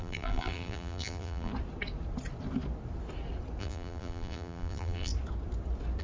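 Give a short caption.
Close-up chewing and crunching of a Nutella croffle topped with sliced almonds, with irregular crisp cracks from the bites.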